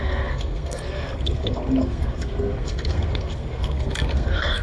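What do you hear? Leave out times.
A puppy eating dry kibble: irregular crisp crunches and chewing as it bites into the pellets.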